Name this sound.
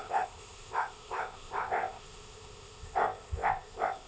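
dog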